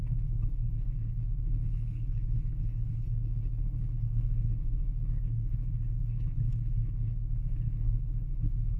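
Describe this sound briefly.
Twin outboard motors running at slow trolling speed, a steady low drone.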